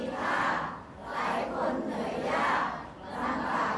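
A large crowd of voices chanting together in unison, in regular swells about a second apart with short dips between them.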